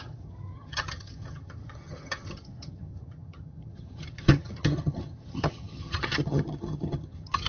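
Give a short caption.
Scrap copper ground wire clinking and rattling as gloved hands bend it and pack it into a crucible: an irregular run of clicks and metal clatter, with one sharp knock late on.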